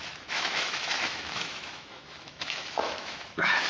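Black plastic bag rustling and crinkling as it is handled and opened, in several bursts, with a sharp click about three seconds in.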